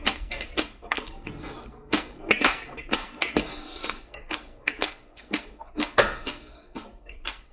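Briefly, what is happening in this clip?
Close-miked eating of chocolate-coated ice cream: the chocolate shell cracking between the teeth, with wet chewing and lip smacking in irregular clicks and crackles.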